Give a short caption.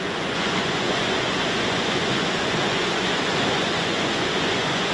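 Glacial river water rushing through a narrow slot canyon in waterfalls and cascades: a steady, even rush.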